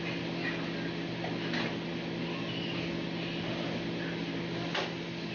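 Steady low electrical hum over a background hiss, with a faint knock about two seconds in and a sharp click about five seconds in.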